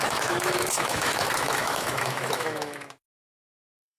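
Audience applause, a dense patter of hand claps fading out over about three seconds, then cut off to silence.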